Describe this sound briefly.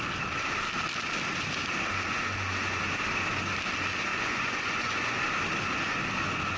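Wind and road noise on an action camera's microphone mounted outside a moving truck.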